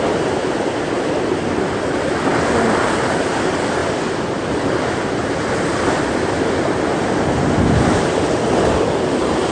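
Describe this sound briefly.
Ocean surf breaking and washing over shoreline rocks.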